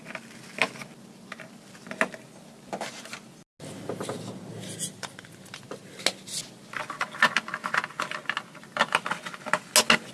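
Hard plastic toy garage parts handled and fitted together: scattered light clicks, rattles and scrapes, with one sharp snap near the end.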